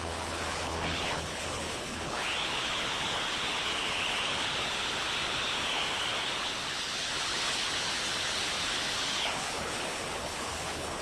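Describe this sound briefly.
Wind rushing over the microphone of a small camera mounted on the tail of a Van's RV-8 in flight, with the airplane's piston engine and propeller droning underneath. The rush changes in tone several times as the airplane manoeuvres.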